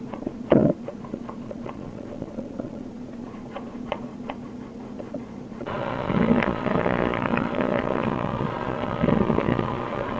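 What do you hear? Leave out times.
Scattered light clicks as a plastic flour sifter is worked over a plastic bowl.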